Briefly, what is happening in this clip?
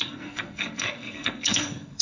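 Lathe three-jaw chuck being loosened by hand with a chuck key, the spindle stopped: a run of irregular metal clicks and rattles as the key turns and the jaws open.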